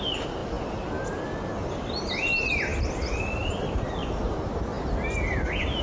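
Small forest birds chirping: repeated short calls that swoop up and down sharply, coming in several runs over a steady faint hiss of forest ambience. A few soft clicks near the end.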